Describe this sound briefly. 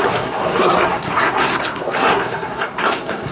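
Dogs barking and whining in short calls, several times over.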